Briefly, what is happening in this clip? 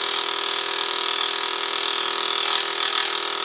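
Benchtop milling machine running steadily, its dovetail cutter machining a cast iron cross slide, with several steady tones held at an even level.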